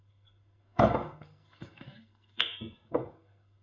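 Handling sounds at a kitchen worktop: a sharp knock about a second in, then two shorter clatters as a plastic squash bottle is picked up and its screw cap taken off and set down.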